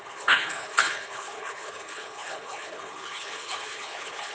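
A spatula stirs and scrapes a thick milk-powder mixture in a non-stick pan, knocking sharply against the pan twice, about half a second and a second in, over a steady faint hiss of the mixture cooking.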